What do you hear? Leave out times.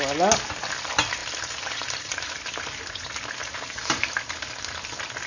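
Oil sizzling steadily around a whole fish shallow-frying in a pan over low heat, with scattered small pops and crackles.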